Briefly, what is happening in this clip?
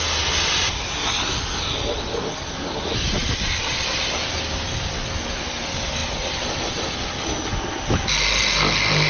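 Pressure washer spraying water onto a car body: a steady hiss of spray over the low hum of the pump, in several short cuts.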